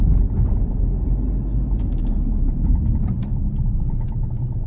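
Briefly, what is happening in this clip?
A car driving, with a steady low rumble of engine and road noise.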